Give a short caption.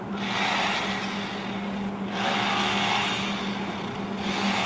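Outdoor background noise.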